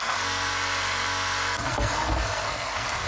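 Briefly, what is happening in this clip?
Cabbage stew sizzling in a frying pan while being stirred.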